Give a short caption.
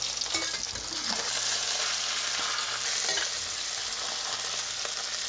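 Black sea bass fillets sizzling steadily in hot butter and olive oil in a stainless steel skillet. A few sharp clicks of a metal fish spatula against the pan come as the fillets are turned from the skin side.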